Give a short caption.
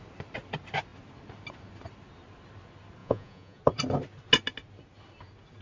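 Flat metal spatula knocking on a wooden cutting board and clinking against a ceramic plate as a steamed rice noodle roll is lifted and served: a scatter of short, sharp clicks and clinks.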